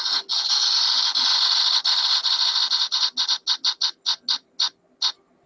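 On-screen spinning prize wheel ticking. It starts as a fast run of clicks that blur together, then slows into separate ticks spaced further and further apart as the wheel comes to rest on a category.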